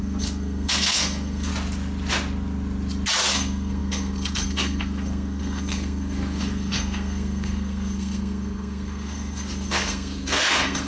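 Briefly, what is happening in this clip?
Workshop background.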